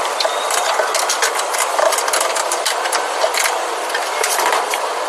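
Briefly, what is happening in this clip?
Metal hand tools clinking: irregular sharp clicks and clinks of sockets, extensions and adapters being handled and used on bolts, over a steady hiss.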